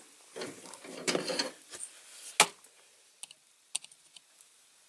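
Hands pushing a tyred rear wheel and its metal axle into a Britains Ford 6600 diecast model tractor: rubbing and scraping for about two seconds, a sharp click about two and a half seconds in, then a few small ticks. The axle is being forced to go further in, but it will not go any further.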